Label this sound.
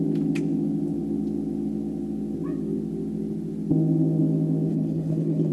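ringing tones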